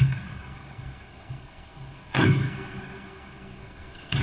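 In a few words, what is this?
fireworks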